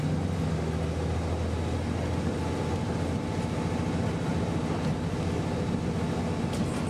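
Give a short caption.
Cabin sound inside a moving JR KiHa 40 series diesel railcar: the diesel engine runs with a steady low hum over continuous wheel and rail noise, with a few brief high-pitched squeaks along the way.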